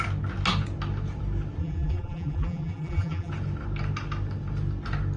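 Hand-cranked wooden automaton running: its wooden gear train, cams and linkages give off a stream of small, irregular clicks and knocks, with one sharper click about half a second in.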